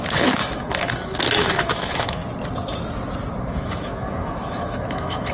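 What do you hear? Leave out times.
Trading card pack wrapper being torn open and crinkled.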